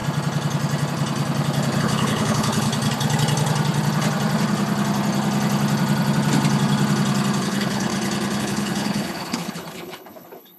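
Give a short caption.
Countax C800HE ride-on mower's engine idling steadily.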